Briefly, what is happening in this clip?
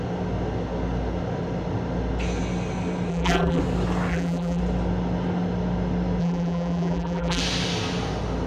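Vacuum toilet in a Metro-North M7 railcar flushing.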